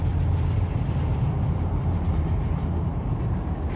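Tyne and Wear Metro train crossing a high viaduct overhead: a steady low rumble with a faint high whine above it.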